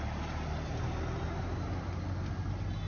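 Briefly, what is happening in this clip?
Street traffic.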